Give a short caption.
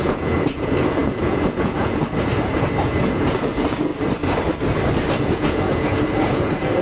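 Passenger train coach rolling along a station platform as the train arrives, heard from its doorway: a steady rumble with the clatter of wheels over rail joints, and a faint thin high tone running through it.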